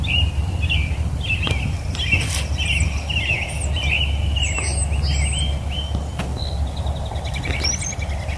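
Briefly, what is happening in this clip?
Many small birds chirping and twittering continuously, over a steady low rumble of outdoor background noise.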